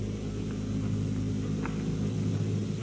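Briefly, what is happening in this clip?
A steady low drone on the soundtrack, slowly getting louder, with a few faint short clicks.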